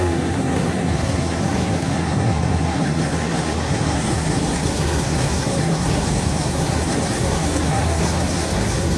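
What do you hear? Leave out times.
Vintage military halftrack's engine running steadily, heard from inside the cab as the vehicle drives along, with a constant low hum.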